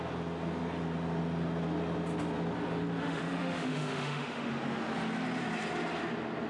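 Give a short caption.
Race car engines running past on the track, their note falling slowly as cars go by.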